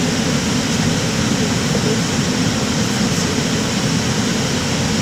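Steady cockpit noise of an airliner in cruise: an even, unbroken rush of air.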